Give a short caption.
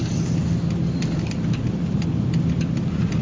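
A truck's engine running steadily while driving, heard from inside the cab, with road noise and occasional rattles.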